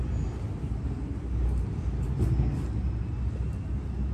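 Steady low rumble of a car.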